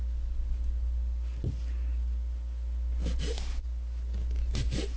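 Needle and thread being worked through the drawn threads of hemstitched fabric: a single sharp click about one and a half seconds in, then two brief rasping rustles, over a steady low hum.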